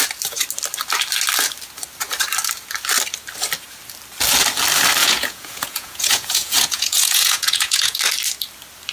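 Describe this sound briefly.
Shopkins blind basket packaging being opened by hand.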